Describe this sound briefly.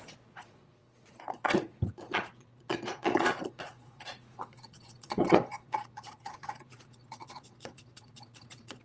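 Wrench and metal parts clinking, knocking and scraping on a rusty chainsaw powerhead during disassembly: a run of short metallic clicks and rasps with brief pauses, and a couple of heavier thumps as the heavy powerhead is shifted.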